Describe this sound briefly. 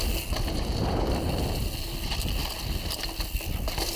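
Mondraker Dune RR mountain bike riding fast downhill on a dirt trail: wind rushing over the camera microphone and tyres rumbling on the dirt, with scattered knocks and rattles from the bike over bumps.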